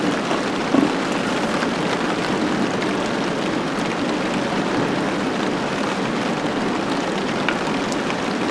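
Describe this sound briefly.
Steady rain falling, a continuous even hiss.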